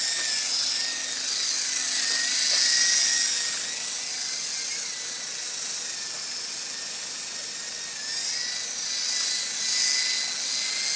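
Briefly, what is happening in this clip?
Silverlit toy radio-controlled helicopter in flight: the small electric motor's whine and the rotor's whir, a wavering high tone that swells and fades as the helicopter moves about.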